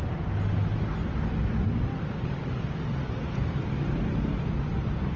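Wind buffeting the microphone: a steady, loud, uneven low rumble with a faint outdoor hiss above it.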